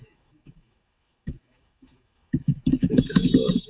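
Typing on a computer keyboard: a few scattered keystrokes, then a quick run of keystrokes in the last second and a half as a word is typed.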